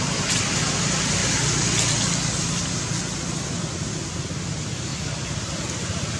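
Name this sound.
traffic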